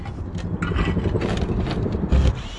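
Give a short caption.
Roof tiles and debris being stripped off a roof.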